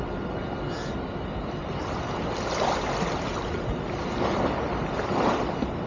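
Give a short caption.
Steady wind and water noise in shallow sea water.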